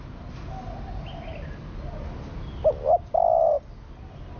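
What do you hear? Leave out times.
Spotted dove cooing.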